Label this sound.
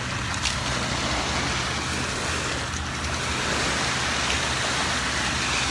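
ocean waves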